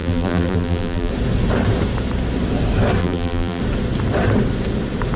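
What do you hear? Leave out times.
Steady rumble of a car driving on a wet road, heard inside the cabin.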